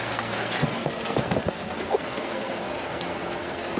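Steady rain falling on pavement, a continuous even hiss, with a few short knocks and taps about a second in.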